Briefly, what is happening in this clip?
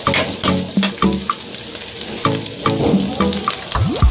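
A metal spatula scrapes and clanks against a metal wok while chopped garlic and meat sauté in hot oil with a steady sizzle.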